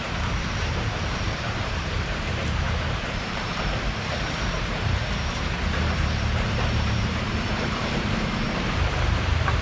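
Steady rain falling on a porch, with a low rumble underneath that swells and eases.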